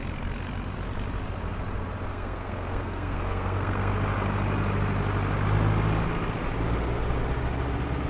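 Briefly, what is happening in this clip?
Old tractors' engines running at low speed as the tractors drive past one after another, growing louder as each one nears.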